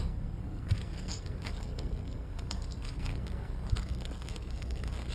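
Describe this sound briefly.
Small clear plastic bag of washers and lock nuts crinkling as it is handled in the hands, with scattered short sharp clicks.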